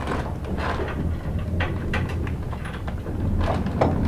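An adjustable spanner working the joint bolt of a bus duct, giving scattered light metallic clicks and clinks over a low steady hum.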